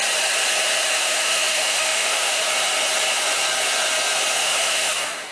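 Embossing heat gun running: a steady rush of air with a constant whine from its fan motor, switched off and winding down near the end.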